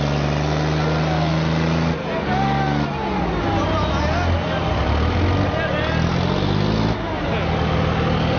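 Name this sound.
tractor engine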